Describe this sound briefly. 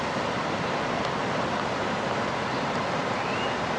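Ocean surf: a steady rush of waves breaking and washing in.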